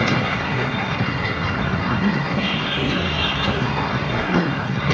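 Steady mechanical rumble, with a short high beep about two and a half seconds in and a sharp click near the end.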